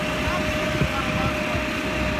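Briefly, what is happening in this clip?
Steady, even hum of an electric air blower running to keep an inflatable jousting arena inflated.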